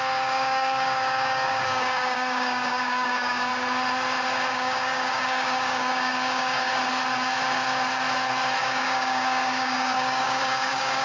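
Electric countertop blender running at a steady pitch, its motor whining as it purées tomatoes with a little water.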